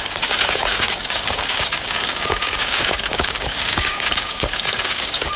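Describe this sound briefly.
Army ants swarming over and cutting up prey: a dense rustling crackle of countless tiny clicks and scratches.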